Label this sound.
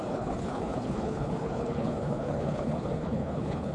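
vehicle engine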